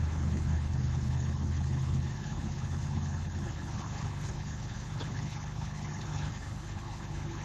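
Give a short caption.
Massey Ferguson GC1710 compact tractor's three-cylinder diesel engine running steadily as the backhoe digs.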